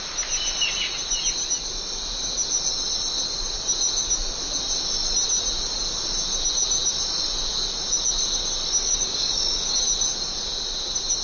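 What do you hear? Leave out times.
Tropical evening insect chorus: a dense, steady, high-pitched trill with a fine pulsing texture.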